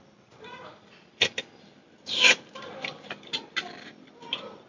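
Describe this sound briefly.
Metal gas canister being pushed and twisted into a portable camping stove's connector: scattered small clicks and scrapes.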